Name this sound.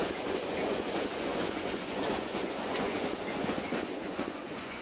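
freight train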